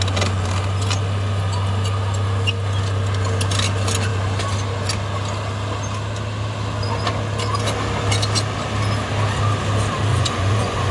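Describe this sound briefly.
A bulldozer's diesel engine running steadily under load, with scattered sharp clicks and clanks from the tracks and rock.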